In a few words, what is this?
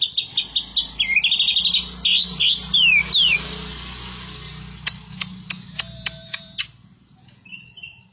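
songbird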